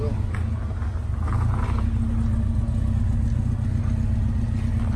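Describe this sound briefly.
1983 Alfa Romeo Spider Veloce's fuel-injected 2.0-litre twin-cam four-cylinder idling steadily shortly after a cold start.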